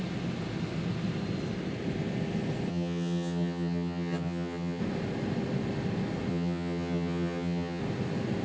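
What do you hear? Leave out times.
Steady cabin hum inside a parked Airbus A321-200 before pushback, the ventilation and onboard power running, with a thin steady whine through it.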